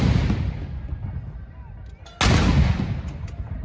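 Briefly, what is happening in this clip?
Towed field guns firing a ceremonial 21-gun salute.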